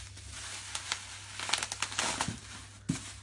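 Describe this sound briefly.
Plastic bubble wrap crinkling and rustling as it is pulled off a scabbard.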